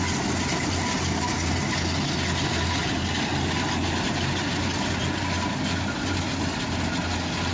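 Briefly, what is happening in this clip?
Rice combine harvester running.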